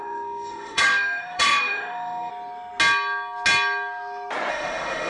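A church bell struck in pairs, two strokes about half a second apart every two seconds, each stroke ringing on and fading. About four and a half seconds in it cuts off sharply to the steady noise of a crowd of voices.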